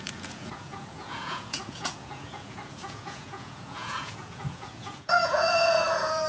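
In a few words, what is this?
rooster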